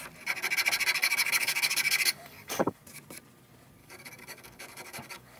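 Fine wood rasp stroked rapidly back and forth across a wooden shotgun stock, smoothing away coarse-rasp marks in the comb cutout. The rasping stops abruptly about one and a half seconds in, followed by a few light knocks.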